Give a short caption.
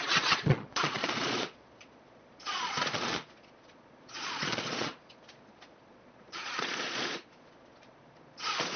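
Pneumatic brad nailer firing into plywood.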